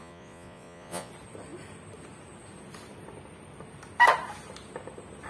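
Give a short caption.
Small handling sounds of paper and a plastic toy drawing projector: a few faint taps and rustles.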